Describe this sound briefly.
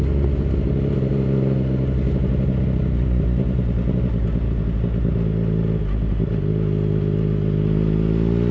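Yamaha MT-09 inline three-cylinder engine through an Akrapovic carbon full exhaust, running under way with the revs climbing.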